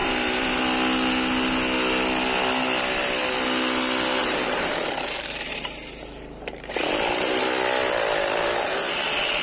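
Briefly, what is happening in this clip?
Electric demolition hammer with a chisel bit hammering at concrete and broken tile rubble.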